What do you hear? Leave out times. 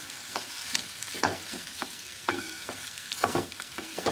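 Metal spoon scraping and clinking irregularly against a metal pan while cooked rice is stirred into fried onions and mushrooms, with a steady sizzle underneath.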